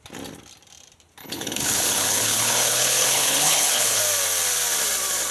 Sound effects > Other mechanisms, engines, machines
Partner 351 chainsaw starts and revs. Recorded with my phone.